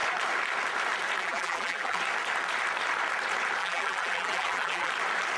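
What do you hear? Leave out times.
Audience applauding: dense, steady clapping that starts abruptly and holds at an even level throughout.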